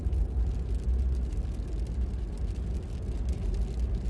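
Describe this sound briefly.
A car driving at steady speed: a continuous low rumble of road and engine noise.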